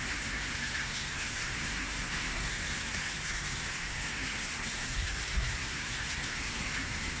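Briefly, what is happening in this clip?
Heavy downpour: a steady, dense hiss of rain pouring down.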